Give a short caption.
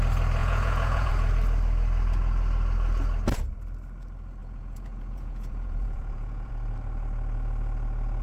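1998 Dodge Ram pickup's engine idling steadily.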